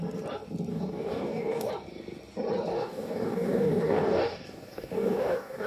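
A run of low, rasping growls, one after another, each lasting about half a second to two seconds; the longest and loudest comes a little before the middle.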